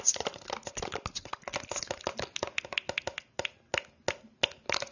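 Rapid, irregular tapping and clicking close to a microphone, many sharp strokes a second, with a few short hissy bursts, the first near the start and another about two seconds in. The clicking thins out for about a second past the middle.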